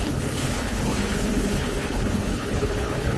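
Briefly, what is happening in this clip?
Street sweeper running steadily: a loud engine hum with a constant rush of noise over it.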